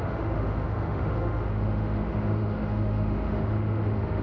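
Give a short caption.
Tractor engine running with a steady drone, heard from inside the cab.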